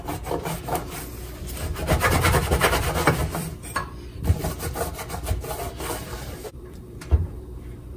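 Microfiber cloth scrubbing the enamel top of a gas stove around a burner: a run of quick rubbing strokes, busiest in the middle and thinning out later. Two short knocks, the sharper one near the end.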